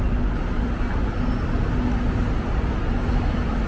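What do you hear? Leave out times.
Street traffic ambience: vehicles running.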